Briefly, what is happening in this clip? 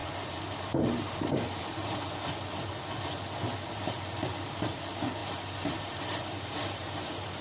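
Minced meat and chopped onion sizzling quietly in a frying pan while a spatula stirs them, with light clicks and scrapes against the pan.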